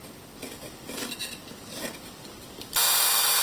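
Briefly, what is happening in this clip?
Light pencil scratching on wood.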